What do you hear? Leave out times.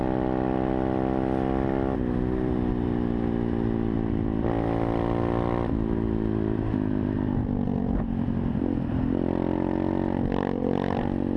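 A 125cc pit bike's single-cylinder four-stroke engine running hard under way, its note climbing as it pulls and breaking off sharply several times at gear changes. A low wind rumble lies underneath.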